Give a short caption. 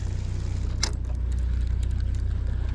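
Steady low hum of a boat's idling engine.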